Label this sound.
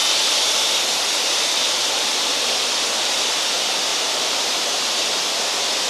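running water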